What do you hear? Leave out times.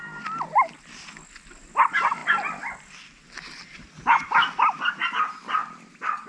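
Chihuahuas yipping and whining while puppies play-fight.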